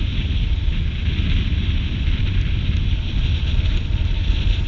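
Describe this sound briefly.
Steady rush of riding wind on the microphone of a camera on a moving motorcycle, over a low rumble of the bike running at speed.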